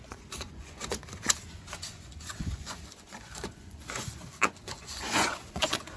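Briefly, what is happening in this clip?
Plastic bumper cover and grille tabs being worked loose by hand: irregular scraping, creaking and clicking, with a few sharper snaps as the lower mesh grille is pried out of a 5th-gen Camaro's front bumper.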